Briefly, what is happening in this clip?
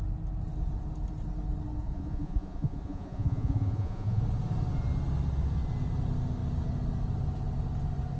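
Cummins ISX12 diesel engine of a 2017 MCI D4500CT coach running, a steady low drone that swells and eases a few times.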